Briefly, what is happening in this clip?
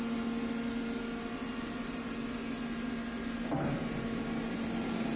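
Mori Seiki SL-80 CNC lathe powering up.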